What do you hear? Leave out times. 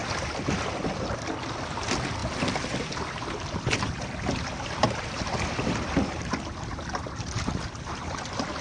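Choppy water splashing and slapping against the hull of a Hobie sailing kayak under way, in irregular uneven slaps, with wind buffeting the microphone.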